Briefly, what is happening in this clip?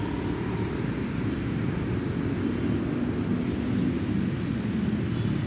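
Steady low rumble of road traffic and idling vehicle engines.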